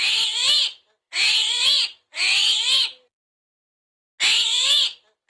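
Armadillo calls: five short, high-pitched cries, each a little under a second, with a pitch that wavers up and down. They come in quick succession, with a longer pause about halfway through.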